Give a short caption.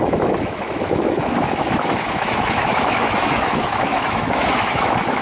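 Jeep driving over a rough, rocky mountain road, heard from inside the cab: steady engine and road noise with wind.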